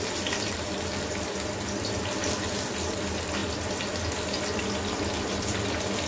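Cumin seeds, green chillies and garlic sizzling in hot oil in a kadai, a steady hiss with faint crackles.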